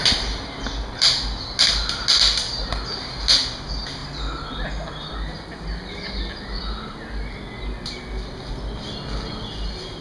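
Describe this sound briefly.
Sharp snapping shots from airsoft guns.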